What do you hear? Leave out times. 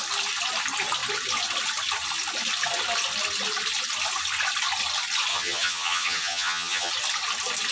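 Water flowing down the grooved face of a stone wall fountain and spilling into its small pool, a steady trickling and splashing.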